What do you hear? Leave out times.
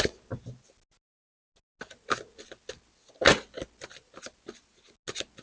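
Tarot cards being shuffled by hand: soft, irregular clicks and flicks of cards against each other.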